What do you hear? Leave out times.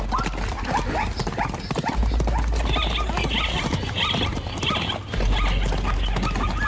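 Zebras barking.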